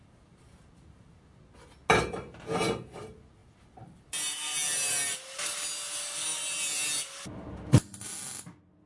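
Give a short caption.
Angle grinder cutting steel in several short bursts, each a loud whine, broken up by quieter stretches and a few sharp clicks.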